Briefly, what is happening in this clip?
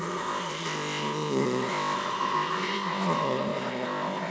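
Rally car engines at full power on a gravel stage.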